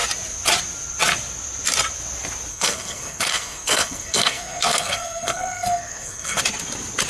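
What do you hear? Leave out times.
Hand hoe chopping into dry, stony soil while earthing up tomato plants.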